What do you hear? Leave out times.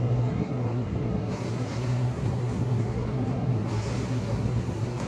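Steady low machinery hum over a constant noise floor.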